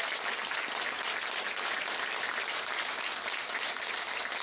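Audience applauding, a dense, steady clapping from a room full of people.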